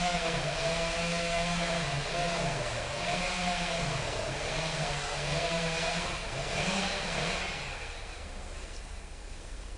Krusvari, Chorwacja - forest works at a waterfall site
recorded at one of the waterfalls on the seven waterfalls trail near Buzet. chainsaw and lumberjack conversations (roland r-07)
Istarska županija, Hrvatska, 7 September 2021